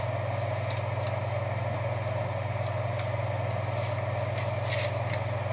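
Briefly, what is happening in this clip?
Steady low electrical hum, with a few faint light clicks and rustles of a trading card and a clear plastic card case being handled.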